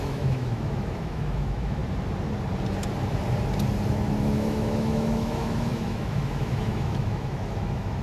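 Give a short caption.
Porsche Boxster 986S's 3.2-litre flat-six engine heard from inside the cabin while driving. It climbs in pitch several times as the car accelerates and settles or drops back in between.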